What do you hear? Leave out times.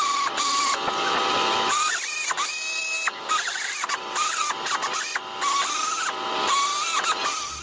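Hand-held air tool working a steel patch strip, run in short bursts with a high whine.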